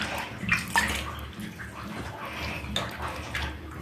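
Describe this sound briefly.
Raw fish pieces being washed by hand in water in a steel plate: irregular splashing and wet clattering.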